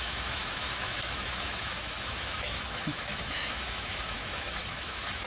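Pork ribs sizzling in a frying pan on a portable gas burner, with a few sharp clicks of metal tongs and kitchen scissors against the pan as the meat is cut and turned.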